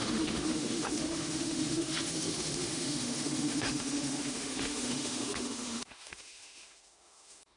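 Water pouring steadily from a plastic watering can, with a few light ticks, cutting off suddenly about a second before the end.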